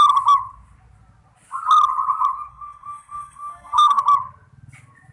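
Zebra dove (perkutut) singing its 'klar–ketek–kuk' phrase three times, about two seconds apart; each phrase opens with crisp clicking notes and runs into a rolling coo, the middle one the longest.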